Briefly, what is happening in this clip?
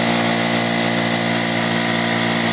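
GOOLOO GT160 cordless portable tire inflator's small electric air compressor running steadily at one pitch while inflating a soccer ball toward its 9 PSI preset.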